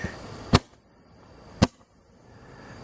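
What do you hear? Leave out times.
Fireworks firing from a home-made paper-tube launcher.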